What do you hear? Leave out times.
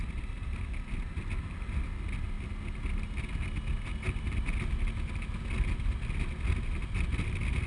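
Motorcycle cruising at a steady speed: an even engine drone under rushing wind, with no gear changes or revving.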